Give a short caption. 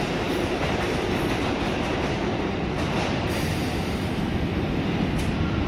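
New York City Subway R142/R142A train moving through an underground station: a steady loud rumble of steel wheels on the rails, with some clicking over the rail joints.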